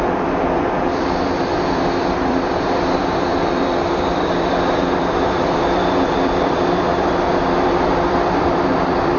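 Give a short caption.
Steady running hum of a Shinano Railway 115-series electric train.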